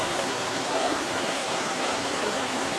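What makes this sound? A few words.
waterfall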